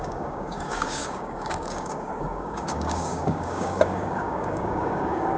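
Road and engine noise inside a moving patrol car's cabin, a steady rumble and hiss, with a few light clicks and a sharper tick about four seconds in.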